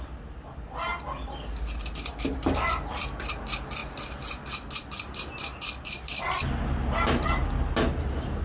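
Small metal clicks of a steel nut being spun by hand along a threaded bolt, a quick run of about four light clicks a second. Near the end come a few louder metal knocks as the bolt and washer are fitted to the burner's bracket.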